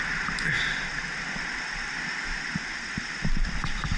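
Handling noise from a spinning rod and reel aboard a kayak: a few light clicks, then a run of short, louder knocks and rumbles near the end, over a steady hiss.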